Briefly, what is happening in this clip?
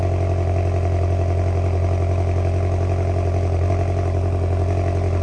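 BMW F10 M5's twin-turbo 4.4-litre V8 cranking and catching on a cold start, its idle flaring high and settling to a steady fast idle at the tailpipes.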